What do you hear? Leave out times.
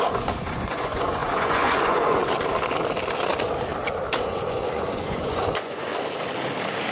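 Skateboard wheels rolling over paving, broken again and again by sharp clacks of the board snapping and landing.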